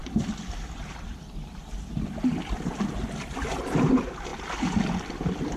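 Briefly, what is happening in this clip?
Small waves lapping and slapping against rocks at the water's edge, in an uneven wash with sudden louder splashes.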